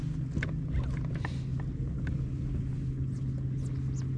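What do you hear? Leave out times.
Bass boat's electric trolling motor humming steadily.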